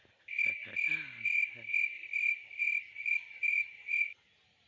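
Cricket chirping, a high pulsing chirp about twice a second that starts and stops abruptly, with a brief low sound under its start.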